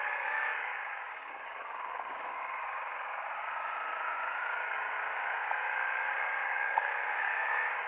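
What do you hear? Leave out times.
Honda CRF 250L's single-cylinder four-stroke engine pulling along a dirt track.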